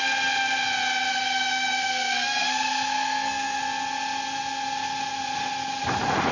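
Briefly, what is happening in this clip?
Steady high-pitched whine of a Tiny Hawk 2 Freestyle FPV drone's small brushless motors and propellers in flight, heard from a camera mounted on the drone. The pitch shifts slightly with throttle.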